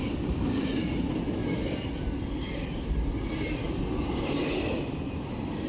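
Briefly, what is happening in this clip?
Double-stack intermodal freight train's well cars rolling past at close range: a steady rumble of steel wheels on rail.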